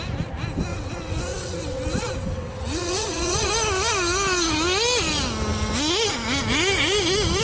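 Traxxas Jato 3.3 nitro RC buggy's TRX 3.3 two-stroke glow engine revving up and down under the throttle as the buggy is driven, its pitch rising and falling rapidly. It grows louder about three seconds in.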